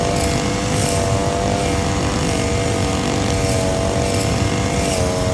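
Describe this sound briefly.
Engine-driven brush cutter running steadily at working speed, its engine pitch wavering slightly.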